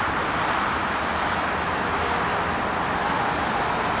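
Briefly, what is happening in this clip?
Steady roar of road traffic from the nearby freeway.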